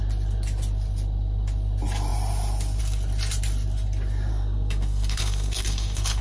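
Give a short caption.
Dry, dead English oak leaves crackling and tearing as they are pulled off the branches by hand, in short irregular snaps, over a steady low hum.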